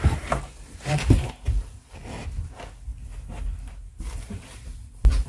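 Footsteps and thuds of a person in boots moving about on a rug close to the microphone, a few irregular low thumps with light rustling between them.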